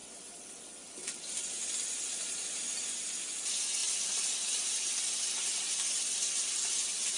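Oil-marinated bell pepper pieces sizzling on a preheated electric indoor grill plate set to 350°F, a steady high hiss that gets louder about one and a half seconds in and again about three and a half seconds in as more pieces go on.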